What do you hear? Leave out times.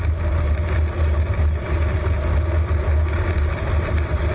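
Loud, steady rumble of an engineless soapbox car rolling fast downhill, its wheels running on the asphalt and its body shaking, picked up by a camera mounted on the car.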